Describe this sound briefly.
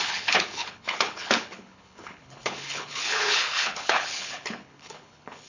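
Milled wooden boards being set down and slid against one another on a bench: a run of irregular wooden knocks and clunks mixed with scraping rubs.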